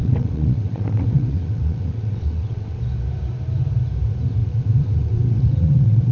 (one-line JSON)
{"title": "Waaw Centre for Art and Design, Saint Louis, Senegal - Contact Mics on Wire Fence", "date": "2013-04-17 14:00:00", "description": "Stereo contact mics attached to wire fence on rooftop of Waaw Centre for Art and Design. Contact mics by Jez Riley French, recorded on Zoom H4 recorder.", "latitude": "16.03", "longitude": "-16.50", "altitude": "6", "timezone": "Africa/Dakar"}